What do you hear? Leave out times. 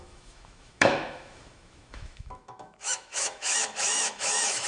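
Light clicks and knocks of hand tools on an aluminium extrusion frame.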